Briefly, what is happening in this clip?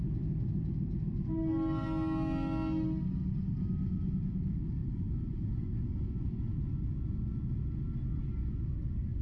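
Canadian-built Class M4 diesel locomotive passing close by at low speed, its engine running and wheels rumbling on the rails.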